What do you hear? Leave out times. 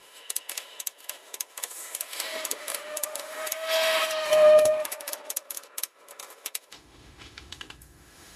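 Long click-type torque wrench rechecking the cylinder head bolts of a Cat 3126B/C7 diesel at 211 foot-pounds: a few sharp separate clicks.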